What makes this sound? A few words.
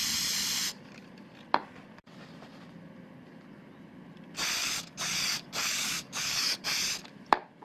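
spray can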